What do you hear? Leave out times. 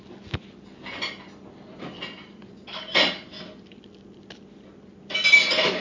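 Hands handling a clear plastic tub and a lump of slime: scattered sharp clicks and taps of the plastic container, with short squishy rustles as the slime is pulled and kneaded.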